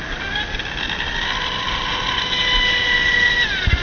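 High-pitched whine of an electric RC F1 tunnel-hull boat's TP 4060 1600kv brushless motor running flat out on 6S, growing louder and then dropping in pitch near the end, muffled through a waterproof camera housing. A few dull thumps right at the end.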